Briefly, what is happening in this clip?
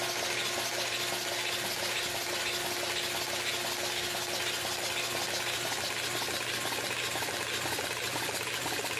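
Big block Chevrolet 496 stroker engine being turned over steadily by a Simtester, running without firing, with oil spraying from the lifter oil squirters and splashing through the valley as it circulates to the hydraulic roller lifters. A steady mechanical whir with a hum under the wet hiss of the oil.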